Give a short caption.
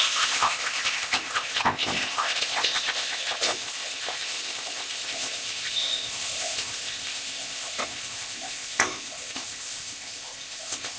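Sliced onions sizzling in hot oil in a steel kadhai, with a metal spatula scraping and clinking against the pan as they are stirred.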